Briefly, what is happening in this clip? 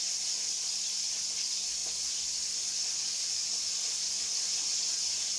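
Oil sizzling steadily in a frying pan as green peppers fry, an even high hiss with faint crackles over a low steady hum.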